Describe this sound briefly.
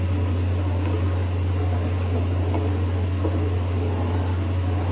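Steady loud low hum of a fan-like machine running, with a few faint clinks of a metal spoon stirring liquid in a metal pot.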